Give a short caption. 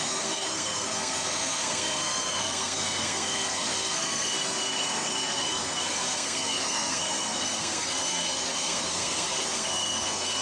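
Power sander running steadily with its dust-extraction vacuum, sanding down plaster patches; a continuous motor noise with a faint steady whine, scraping against the plaster throughout.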